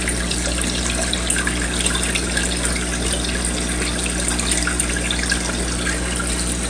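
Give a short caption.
Water trickling and running in an aquarium, over a steady low hum.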